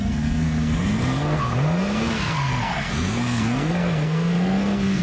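Off-road 4x4 engine revving up and down again and again under load as the jeep claws up a rocky dirt climb, its wheels spinning and throwing dirt.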